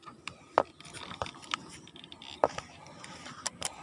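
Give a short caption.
Hands handling a fishing line and a freshly caught fish.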